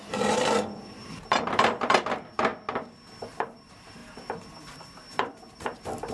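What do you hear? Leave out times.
Hand-worked kitchen sounds.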